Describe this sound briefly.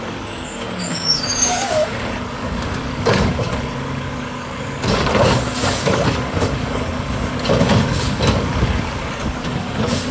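Diesel engine of a Mack LR garbage truck running at idle while its Heil Curotto-Can arm empties a cart, with repeated knocks and bangs of the cart and hopper.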